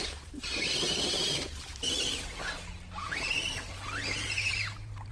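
Electric motor of a radio-controlled off-road crawler truck whining in short throttle bursts as it drives through a shallow creek, each whine rising in pitch and falling away, with water splashing in the first second and a half.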